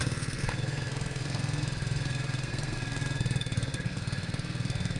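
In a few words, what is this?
outboard motor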